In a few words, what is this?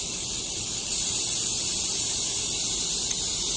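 hiss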